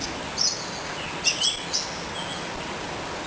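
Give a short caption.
Birds chirping over a steady outdoor background hiss.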